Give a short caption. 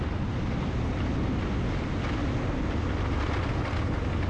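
Honda Dominator NX650's single-cylinder four-stroke engine running at steady revs while riding, over a constant rush of wind and tyre noise on a gravel road.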